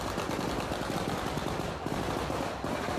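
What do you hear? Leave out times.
A pyrotechnic batteria of firecrackers going off in a rapid, unbroken run of loud bangs, like machine-gun fire.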